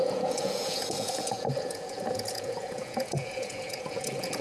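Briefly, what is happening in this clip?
Scuba diving regulator heard underwater.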